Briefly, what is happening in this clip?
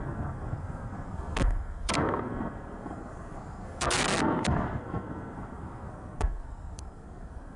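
Aerial fireworks shells bursting: many sharp bangs at irregular intervals, some single and some in quick clusters.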